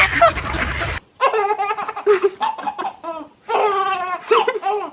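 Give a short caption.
A large flock of mallards quacking and calling continuously.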